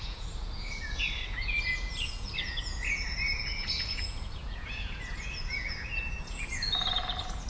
08:30 Berlin, Königsheide, Teich
(remote microphone: AOM 5024HDR/ IQAudio/ RasPi Zero/ 4G modem)